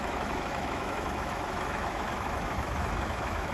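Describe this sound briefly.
Heavy truck's diesel engine running steadily at idle.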